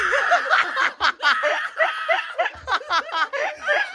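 A loud held cry at the start breaks into laughter, short rapid bursts about three a second.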